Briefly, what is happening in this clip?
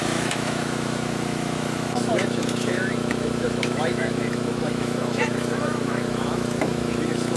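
Hydraulic rescue tool (jaws of life) at work on a car: the power unit drones steadily throughout, with a few sharp metallic snaps and clanks as a roof pillar is cut and the roof is bent back.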